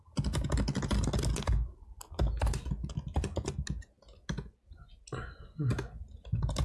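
Computer keyboard being typed on in quick runs of key clicks, pausing briefly a little past halfway.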